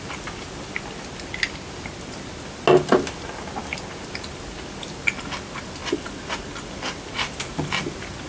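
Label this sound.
eating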